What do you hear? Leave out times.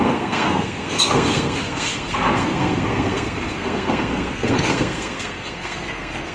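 Loaded Hino trucks driving off a ferry over its steel ramp: diesel engines running and tyres clattering and clunking across the steel plates.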